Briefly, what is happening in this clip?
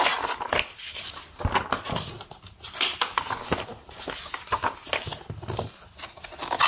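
Glossy photobook pages being turned and flipped by hand: irregular paper swishes and rustles, a few of them louder than the rest.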